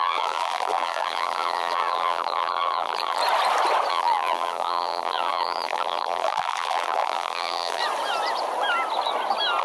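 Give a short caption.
A large flock of birds calling all at once, a dense chatter of many short overlapping calls.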